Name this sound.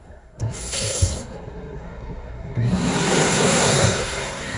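faucet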